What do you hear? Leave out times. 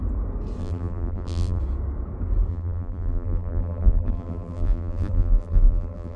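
BMW G20 318d's four-cylinder diesel heard from inside the cabin: a steady low rumble with a fainter tone that rises and falls.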